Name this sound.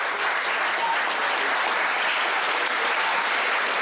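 audience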